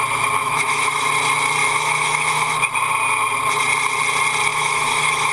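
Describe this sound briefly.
Motorcycle engine running at steady revs under constant throttle, heard from a camera mounted on the bike, with wind and road noise.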